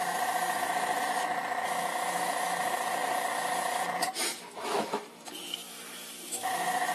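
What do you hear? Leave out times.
Small airbrush compressor running with a steady whine over a hiss of air.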